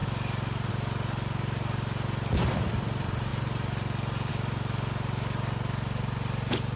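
Riding lawn tractor's engine running steadily as the tractor drives along, heard close up. There is a sharp knock about two seconds in and a short click near the end.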